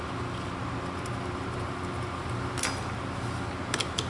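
Steady background hum with a few light clicks of small metal tools and parts being handled against a polymer gun frame: one near the middle and two close together near the end.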